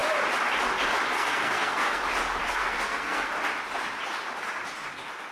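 Audience applauding, steady at first, then fading out over the last few seconds.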